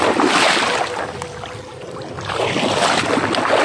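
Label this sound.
water splashing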